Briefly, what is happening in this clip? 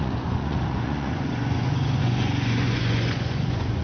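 Street traffic.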